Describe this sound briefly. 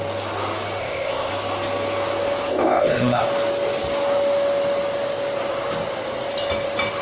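Vacuum cleaner running steadily with an even, high motor whine, and a few short knocks and clatters in between.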